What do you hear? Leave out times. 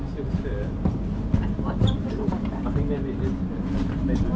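Inside a sleeper-train corridor: a steady low rumble from the rail car.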